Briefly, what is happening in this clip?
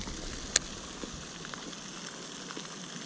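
Steady hiss of water spray from a pond fountain.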